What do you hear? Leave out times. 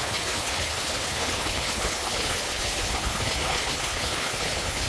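Small waterfall pouring onto rocks and shallow water: a steady rush of splashing water.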